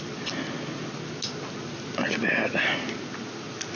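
A few small sharp clicks from handling a Spyderco Cricket folding knife, the sharpest about one and a half seconds in and another near the end.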